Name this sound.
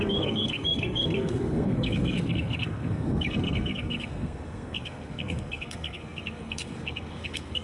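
bird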